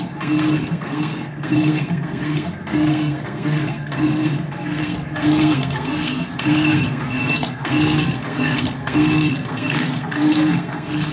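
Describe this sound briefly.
Electrolux LTC10 top-loading washing machine in its agitation stage: the agitator swishes back and forth through soapy water.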